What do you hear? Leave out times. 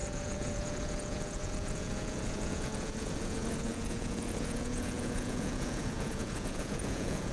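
BMW motorcycle at highway speed, about 120 km/h: heavy wind rushing over the rider's helmet microphone, with the engine running steadily underneath, its note drifting slightly in pitch.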